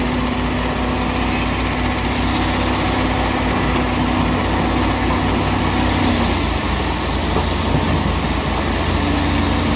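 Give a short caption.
Komatsu PC450LC excavator's diesel engine running steadily under hydraulic load, with a heavy dump truck idling alongside; the engine note shifts as the machine swings and works.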